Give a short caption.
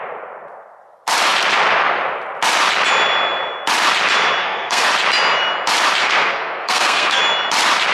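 Semi-automatic fire from a 3D-printed AK pistol (Plastikov v3 Draco build) in 7.62x39: about a dozen single shots.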